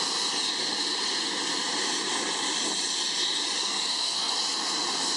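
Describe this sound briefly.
Helicopter turbine engines and rotor running loudly and steadily.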